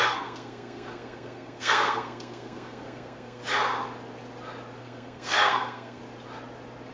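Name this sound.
breathing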